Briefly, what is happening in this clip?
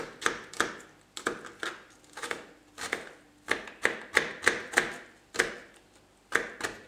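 Kitchen knife dicing an onion on a plastic cutting board: runs of quick cuts, the blade knocking on the board, with short pauses between the runs.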